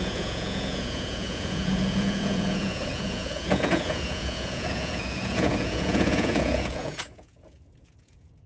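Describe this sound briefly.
A DeWalt cordless drill driving a Milwaukee Hole Dozer hole saw through a van's steel roof panel. The drill runs steadily at full speed with a high steady whine as the saw cuts the sheet metal.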